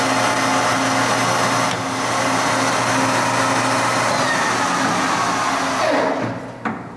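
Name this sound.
lathe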